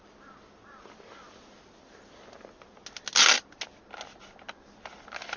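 Plastic packet of wipes being opened: one sharp rip as the flap is pulled back, then a few clicks and a second, softer crinkling rustle as a wipe is drawn out.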